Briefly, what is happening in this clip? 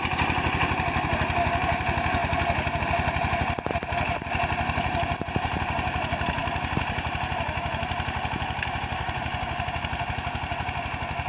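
Forte 240 minitractor's engine running steadily under load while it drives a rear rotary tiller through garden soil, gradually growing fainter as the tractor moves away.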